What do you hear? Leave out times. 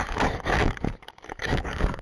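A camera knocking and scraping against the earth walls and branches of a well shaft as it is lowered down the well on a line.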